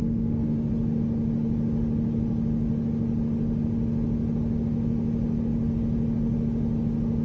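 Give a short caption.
Detroit Diesel Series 60 inline-six in a 1999 Peterbilt 379 with straight pipes, running steadily on the highway as heard from the cab: a loud, even drone that holds one pitch throughout.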